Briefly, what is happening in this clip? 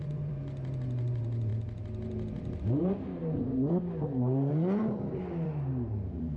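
Car engines revving up and easing off as cars drive past one after another.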